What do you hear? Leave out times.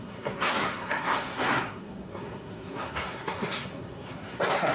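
Brief handling noises off to the side, rustling and shuffling of craft supplies being moved.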